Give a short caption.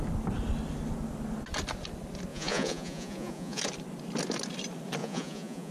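Man handling a plastic kayak and its wheeled cart: irregular knocks, clicks and light rattles.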